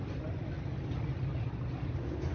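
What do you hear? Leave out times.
Low, steady rumble of motor traffic with a shifting engine hum, and voices in the background.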